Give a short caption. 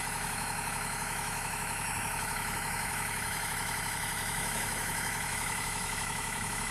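Eicher 485 tractor's diesel engine running steadily at an even speed, powering the hydraulics of a tractor-mounted backhoe while it digs.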